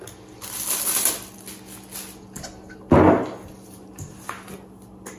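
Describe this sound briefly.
Cloth tea towel rustling as it is pulled off a stainless steel mixing bowl.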